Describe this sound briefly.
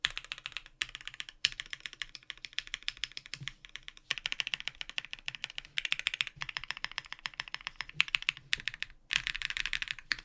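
Custom SPV1 southpaw mechanical keyboard being typed on: lubed and filmed BSUN X linear switches under GMK Blurple keycaps, in a top-mount case that has been force-broken against case resonance.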